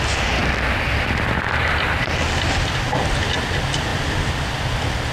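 Steady rushing background noise with a low hum, and a few faint, light metallic clicks and taps from the wheel cylinder's mounting nuts being threaded by hand onto the brake backing plate.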